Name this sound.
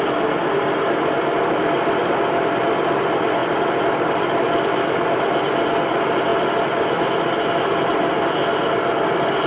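lathe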